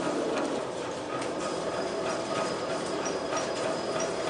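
Roll forming machine running steadily, its steel forming rollers and gears drawing a perforated metal strip through, with a continuous mechanical clatter and light regular ticks about three times a second.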